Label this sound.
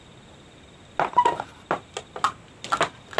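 chess pieces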